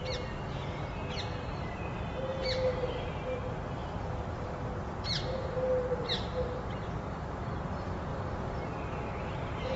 FenetreRue 24 Rue Edmond Nocard, Maisons-Alfort, France - Quiet Morning in Maisons-Alfort during covid-19
Quiet morning recording in Paris Suburb urban rumor birds
It's 6 o clock. We can here some Feral parrots, it's wild birds, witch are spreading into Paris Suburb for a few years
During Covid 19 containment
Recorder: Zoom H4Npro